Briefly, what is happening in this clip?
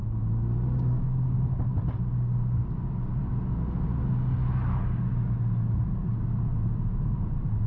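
Mercedes-AMG A35's turbocharged 2.0-litre four-cylinder engine and exhaust, on a stage 1 tune with the rear silencer (back box) removed, droning inside the cabin while driving, with tyre and road rumble.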